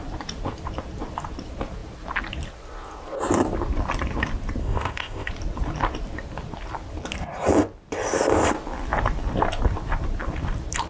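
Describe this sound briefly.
Close-miked eating of cream spaghetti.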